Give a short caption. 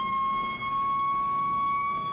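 Loud police emergency car siren wailing.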